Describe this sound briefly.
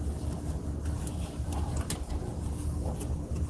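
Irregular light clicks and taps of plastic parts and wiring being handled behind a car headlight during an LED bulb install, over a steady low hum.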